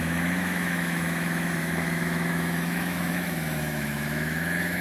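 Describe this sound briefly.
Four-cylinder Ford Sierra 1.8 turbodiesel engine of a homemade off-road truck working under load in deep snow.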